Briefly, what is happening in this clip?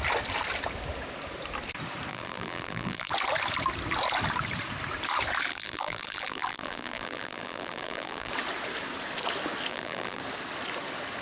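Shallow forest stream trickling under a steady, high-pitched insect drone.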